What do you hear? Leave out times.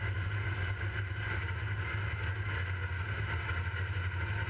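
Riding lawnmower engine running steadily with a strong low drone.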